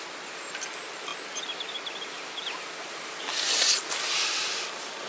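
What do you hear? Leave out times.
Steady outdoor background noise with light handling sounds as short pieces of firewood are moved in around a burning firelighter.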